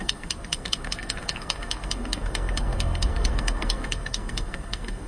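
Small button on a tyre-pressure monitor display pressed over and over, a fast run of light clicks at about five or six a second, each press stepping the alarm value up. A low rumble underneath swells about two and a half seconds in.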